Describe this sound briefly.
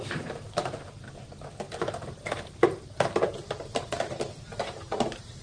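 Plastic toy dishes clattering and knocking in a small plastic sink with water splashing, as a capuchin monkey handles them.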